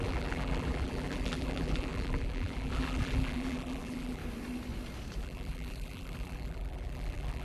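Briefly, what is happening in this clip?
Riding noise from a Nukeproof Scout 290 hardtail mountain bike rolling over a dirt trail: tyre rumble and rattles from the bike under heavy wind rumble on the microphone.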